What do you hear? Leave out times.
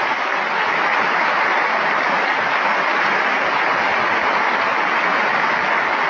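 Audience applauding.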